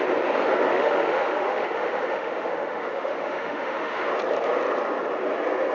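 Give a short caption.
Twin CFM56-7B turbofan engines of a Boeing 737-800 running with a steady jet rush and a whine.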